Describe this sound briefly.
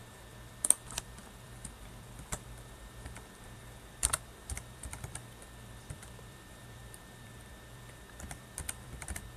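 Typing on a computer keyboard: quick irregular bursts of keystrokes with short pauses between words.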